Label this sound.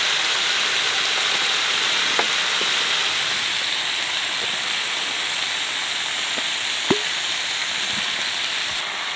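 frying meat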